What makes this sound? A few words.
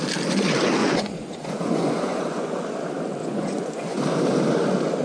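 waves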